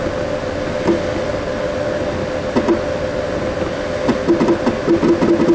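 3.5-inch 1.44 MB floppy drive loading a program: the read head seeks back and forth, giving a few faint isolated clicks and then a quick irregular run of small ticks over the last second and a half, with a faint steady hum throughout.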